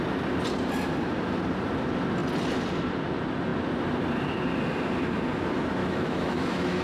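A Montreal metro train stands at the platform with a steady rumble and hum. A couple of sharp clacks come about a half and two and a half seconds in as its doors close.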